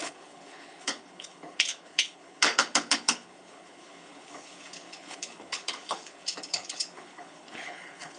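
Metal garlic press clicking and knocking as garlic cloves are pressed into a skillet, with a quick run of about six taps around two and a half seconds in and lighter clicks after.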